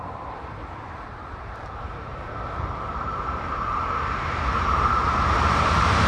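An electric locomotive-hauled train approaching along the track, growing steadily louder, with a steady whine over a low rumble that strengthens as it nears.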